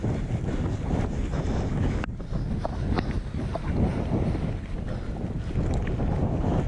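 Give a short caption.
Wind buffeting the microphone while a mountain bike rolls along a dirt and gravel trail: a steady low rumble with the crunch of tyres and scattered clicks and rattles from the bike.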